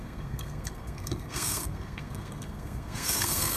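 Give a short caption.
A meal of instant ramen and side dishes being eaten with metal chopsticks: chewing and quiet mouth sounds, with scattered light clicks of chopsticks against bowls and plates.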